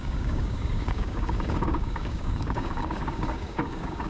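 Mountain bike riding down a rocky, dusty trail: a steady low rumble of wind on the microphone with tyre noise and scattered clicks and rattles from the bike over loose stones.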